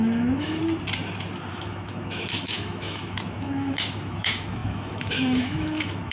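Sharp clicks and snaps of a small die-cast crash toy car's detachable body pieces being pressed back into place by hand, four or five separate clicks spread over several seconds.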